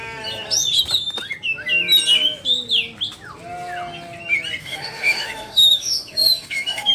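Oriental magpie-robin singing loudly, with fast, sharply sliding whistled notes, interleaved several times with lower, longer drawn-out calls.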